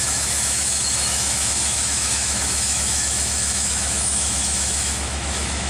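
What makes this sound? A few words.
diesel locomotive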